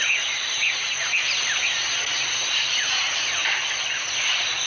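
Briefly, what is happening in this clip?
Dense chorus of birds and insects: many short, falling chirps over a steady high hiss.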